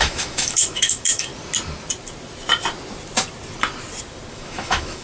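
Light clicks and taps of hard resin model-kit parts being handled: a quick run of them in the first two seconds, then scattered single ones.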